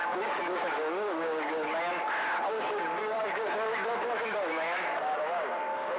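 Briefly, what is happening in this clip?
Garbled, unintelligible voices coming through a CB radio receiver on channel 28.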